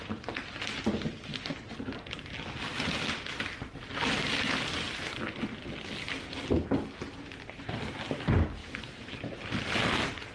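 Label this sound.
wrapping paper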